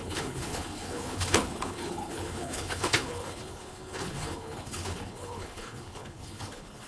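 KTK automatic screen printing machine running, its squeegee and flood-bar carriage sliding across the screen with a steady mechanical clatter. Sharp knocks come about one and a half seconds in and twice about two and a half seconds in.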